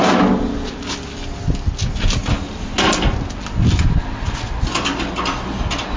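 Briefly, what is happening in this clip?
A wire grill grate and stainless-steel grill parts being handled: metal clanks and rattles.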